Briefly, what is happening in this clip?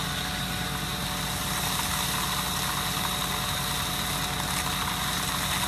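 Hasatsan H 230 vacuum hazelnut harvester running steadily: its engine and suction fan make a constant hum, with a steady high whine over it.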